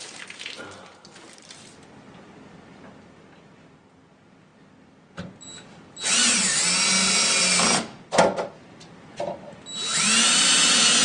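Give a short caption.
Crinkling plastic wrapping and cardboard being handled as the stove is lifted out of its box.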